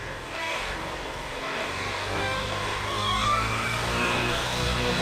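Large 340 KV brushless electric motor spinning a giant propeller on a test stand: a loud, steady propeller drone with a motor whine, which steps up in level about half a second in. It is being run hard on 6S (24 V), a load that heats its wiring badly.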